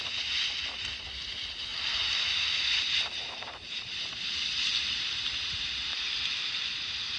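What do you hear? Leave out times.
Strong gusty wind hissing through trees and buffeting the microphone, swelling and easing from moment to moment.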